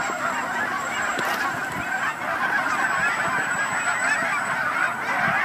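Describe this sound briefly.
A dense, steady chorus of many overlapping animal calls, unbroken throughout, with no single call standing out.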